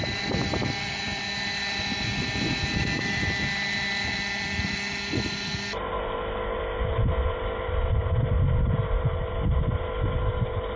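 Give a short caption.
Radio-controlled scale BO 105 model helicopter built on T-Rex 600 mechanics, hovering low: a steady whine from the drive and rotors, with irregular low rumbles.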